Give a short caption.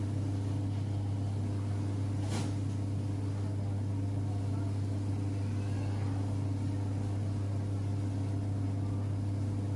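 Hammer tapping buttress nails into a leather heel block.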